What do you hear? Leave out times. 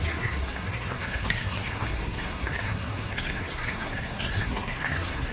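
Water trickling and dripping in an electric pet drinking fountain, a steady patter of small drips.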